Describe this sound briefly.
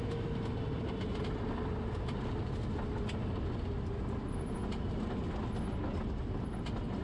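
Cessna 172's engine at idle with wheel and airframe rumble during the landing rollout, heard inside the cabin. A faint tone slowly falls in pitch as the plane slows, with scattered light clicks.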